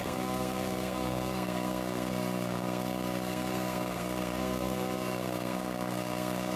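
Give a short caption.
Semto ST-NF2 7cc two-cylinder four-stroke nitro model engine running.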